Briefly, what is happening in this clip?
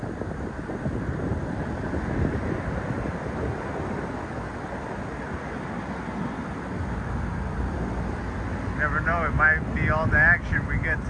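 Outdoor street noise: wind on the microphone, an uneven rumble, mixed with passing traffic.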